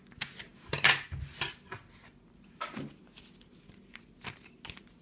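Tarot cards being gathered and shuffled by hand: a scattering of light clicks and rustles of card stock, the sharpest about a second in and about three seconds in.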